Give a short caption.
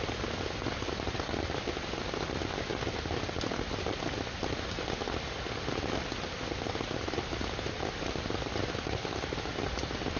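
Steady rain falling on wet leaves and ground.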